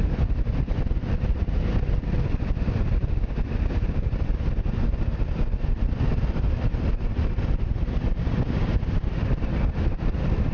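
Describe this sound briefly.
Steady wind rush on the action camera's microphone while riding a motorcycle, with the engine's faint wavering hum underneath.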